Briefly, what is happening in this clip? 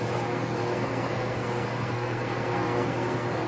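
South Bend 10K metal lathe running with no cut being made, a steady motor hum.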